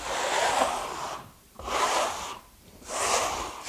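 Trowel scraping wet base coat across fiberglass mesh in three rough swishing strokes, each about a second long, working the base coat up through the mesh to embed it.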